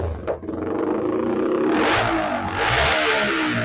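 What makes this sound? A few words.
motorcycle exhaust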